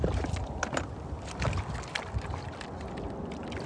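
River water running past a rocky bank, with a scatter of short clicks and knocks in the first couple of seconds.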